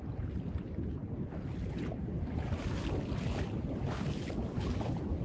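Wind buffeting the microphone over the sound of waves on the shore. From about one and a half seconds in, footsteps crunch on the beach at a walking pace, about two steps a second.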